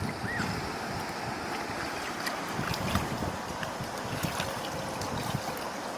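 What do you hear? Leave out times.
Splashing and a steady rush of shallow water as young geese bathe and dip their heads.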